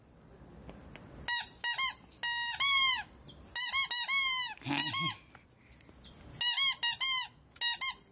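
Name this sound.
squeaky toy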